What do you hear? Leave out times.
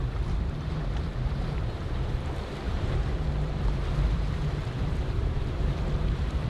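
Flybridge motor yacht running at speed through choppy inlet water: a steady low engine drone mixed with the rush of its bow spray, wake and waves.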